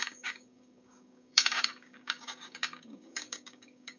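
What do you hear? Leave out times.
Silicone spatula scraping sliced vegetables off a plate into a glass bowl.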